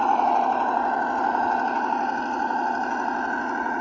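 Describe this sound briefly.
Simulated ZIL-131 V8 engine sound from a 1:12 RC model truck's sound module, running steadily at low revs as the truck crawls forward. It comes through a small speaker, so it sounds thin with no deep bass.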